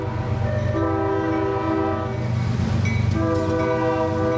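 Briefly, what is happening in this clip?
CSX freight locomotive's multi-tone horn sounding five blasts, most of them long, for the grade crossing over the steady rumble of the lead diesel units passing.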